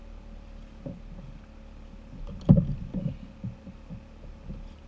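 Low knocks and bumps on a fishing kayak's hull while the angler fights a fish from the seat. One loud thump comes a little under three seconds in, followed by several softer ones, over a faint steady hum.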